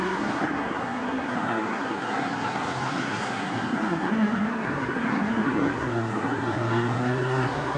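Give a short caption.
Highway traffic passing.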